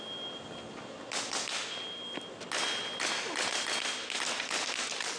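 A run of sharp, irregular knocks and taps, several half a second in clusters, beginning about a second in. A faint, steady high-pitched tone comes and goes under them.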